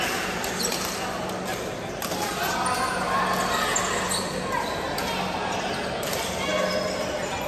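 Badminton play in an echoing sports hall: sharp, scattered racket strikes on shuttlecocks from several courts, with players' voices mixed in.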